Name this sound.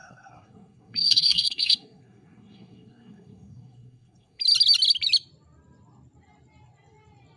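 bulbul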